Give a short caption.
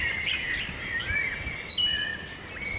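Birds singing in woodland, many quick chirping notes that rise and fall.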